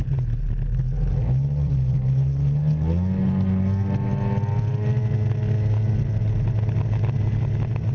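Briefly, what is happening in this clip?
Jet ski engine running hard, its pitch falling and rising several times as the throttle is worked.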